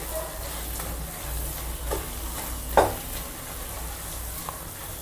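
Wooden spatula stirring and scraping thick, sticky dates halwa in a non-stick pan, with faint sizzling from the cooking mass. A few short scrapes and taps of the spatula stand out, the loudest about three seconds in.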